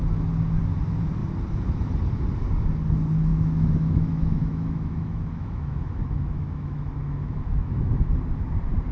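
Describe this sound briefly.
Outdoor background noise: a steady low rumble with a low humming drone that changes pitch now and then, like distant road traffic.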